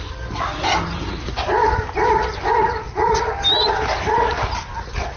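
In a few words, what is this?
dog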